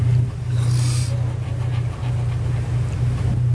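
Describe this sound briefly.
A steady low mechanical hum, like a running engine or machine.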